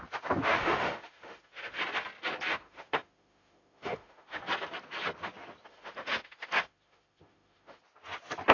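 Wooden batten and folding ruler being slid and set down on a plywood sheet: wood scraping and rubbing on wood in short bouts, with a sharp knock near the end.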